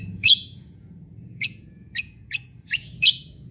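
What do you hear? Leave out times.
Caged kecial kombo (cucak kombo) singing: quick rattling trills and sharp high chips in a long run.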